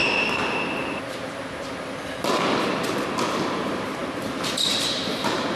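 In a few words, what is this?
tennis rally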